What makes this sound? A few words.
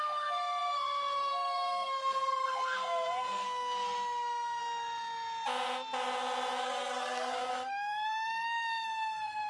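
siren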